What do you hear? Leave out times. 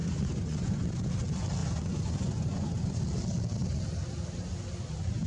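Steady low rumble of outdoor background noise with no distinct events in it.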